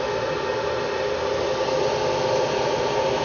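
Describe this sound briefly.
Fokoos Odin-5 F3 3D printer humming steadily while switched on and at rest, its cooling fans running, with several steady tones over a light hiss.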